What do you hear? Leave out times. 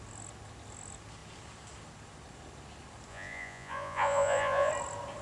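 Deer-running hounds baying and howling.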